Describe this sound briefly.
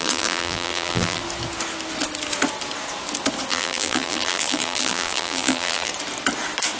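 Hand-sawing dovetails in a thin board: light scattered clicks and taps while the joint is marked out with a knife.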